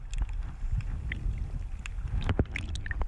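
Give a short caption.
Underwater sound through a diver's camera housing: a heavy low rumble with scattered sharp clicks and crackles as the spearfisher swims up.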